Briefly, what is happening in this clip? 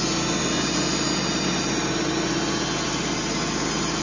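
Wood-Mizer LT35 portable bandsaw mill running, its Turbo 747 band blade sawing a slab off an American chestnut log.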